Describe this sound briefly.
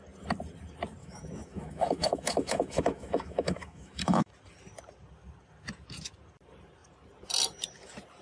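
Handling and fitting of a plastic refrigerator evaporator fan motor assembly: scattered clicks and knocks of the plastic housing and parts.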